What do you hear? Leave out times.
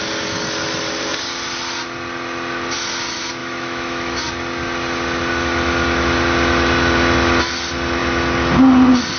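Homemade model turbojet starting up: blasts of compressed air spin it.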